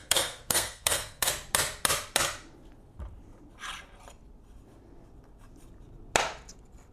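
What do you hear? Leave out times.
Hammer striking a punch to drive out an electric unicycle's tight steel pedal pin.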